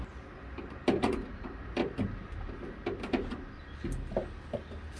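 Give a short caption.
Handling noises: a series of scattered light knocks and clicks.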